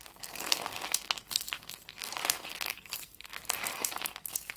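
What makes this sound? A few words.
slime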